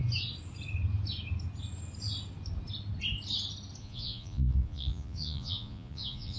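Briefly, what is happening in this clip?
Small birds chirping and calling in quick, short notes.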